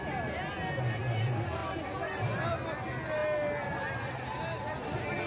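Busy fairground crowd chatter over a low engine drone that swells and fades again and again, as cars or motorbikes circle the wall of a well-of-death show.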